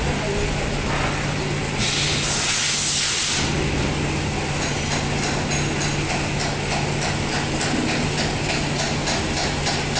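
CNC vertical machining center running with a steady hum. About two seconds in, a loud blast of compressed air hisses for about a second and a half. From about halfway, a regular ticking of about three a second begins as the spindle head comes down with a tool toward the part.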